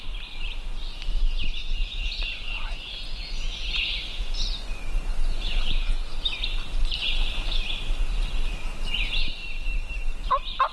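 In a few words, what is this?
wild turkey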